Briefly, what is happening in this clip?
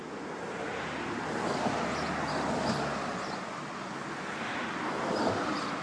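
Road vehicles driving past one after another, each a swell of engine and tyre noise that rises and fades away. There are two passing spells.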